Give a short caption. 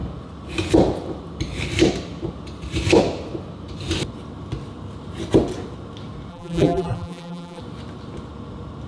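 A chef's knife chopping asparagus on a cutting board.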